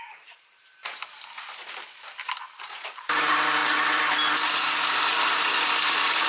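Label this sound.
drill press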